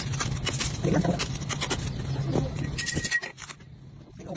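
A kitchen knife cutting through the green crown and stalk of a banana bunch: a run of short crisp cuts and snaps that stops a little after three seconds in.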